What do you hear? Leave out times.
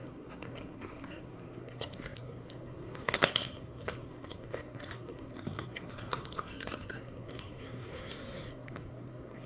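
Close-miked eating of a crispy seasoned fried chicken drumstick: the crust crunches in irregular bites.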